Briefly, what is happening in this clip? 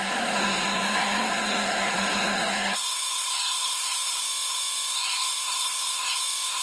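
Metal lathe running with a strip of sandpaper held against the small metal pen part spinning in its chuck: a steady motor whine with the hiss of the abrasive.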